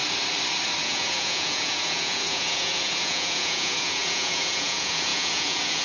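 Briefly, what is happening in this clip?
Homemade band sawmill ripping lengthwise through a huge, thick log. The blade makes a steady, unbroken hiss-whine in the wood over the running motor.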